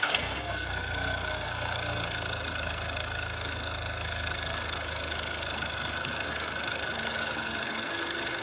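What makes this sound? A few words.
car engine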